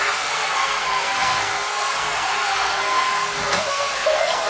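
Cordless electric floor sweeper running: a steady whir from its small motor and spinning brush head.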